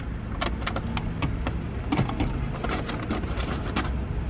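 Scattered clicks and rustles of a plastic iced-drink cup and paper takeout bag being handled inside a car, over a steady low rumble of the car idling.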